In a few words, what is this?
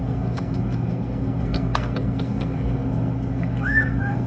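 puppy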